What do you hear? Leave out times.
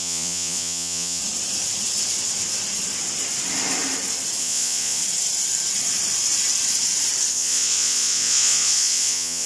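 EKO 198 conveyor nut-roasting line running: a steady hiss over a low motor hum.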